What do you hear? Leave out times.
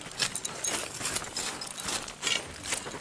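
Rapid, irregular clinking and crunching from a climber rappelling down a steep snow slope: metal climbing hardware jingling and steps crunching into the snow.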